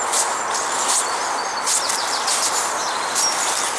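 Small birds chirping over a steady outdoor hiss, with soft footsteps on a grassy path at an easy walking pace, about one step every 0.7 s.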